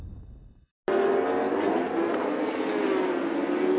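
A fading intro sound stops dead about a second in. After a brief silence, endurance racing superbikes at high revs cut in abruptly: a group of bikes passing, their engine notes holding a steady pitch that drifts slowly up and down.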